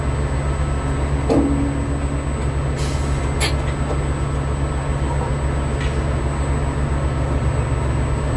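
Steady low machinery drone with a thin high whine running over it, the hum of a tower crane's machinery heard from its cab, with a few faint clicks.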